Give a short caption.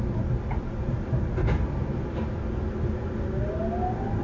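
On board a JR Central 313-series electric train with a Toshiba IGBT VVVF inverter. Several sharp knocks and clunks.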